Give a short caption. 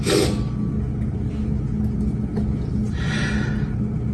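A woman crying quietly.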